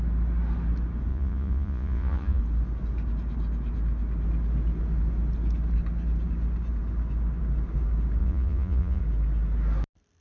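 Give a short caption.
Steady, loud rumble of a car on the move, heard from inside the cabin.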